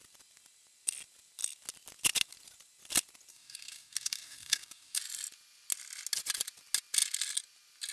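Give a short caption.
Scattered clicks, taps and light scrapes of screws being handled and of a metal amplifier case being reassembled.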